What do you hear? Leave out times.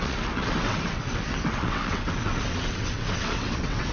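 Freight train rolling past at close range, its wagon wheels clattering over the rail joints in a steady run of clicks.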